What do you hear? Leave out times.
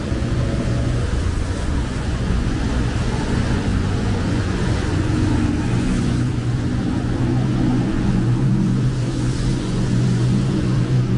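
City street traffic: several vehicle engines running close by, their pitch and loudness changing as vehicles pass and pull away, over a steady hiss.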